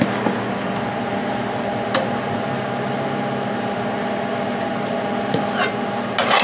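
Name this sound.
cooking utensil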